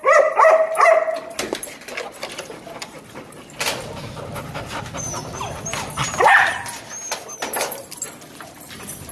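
Dogs barking: a quick run of about four short barks at the start, then a single bark about six and a half seconds in, with scattered clicks between.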